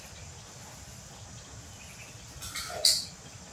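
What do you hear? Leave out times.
Baby macaques giving a few short, high calls.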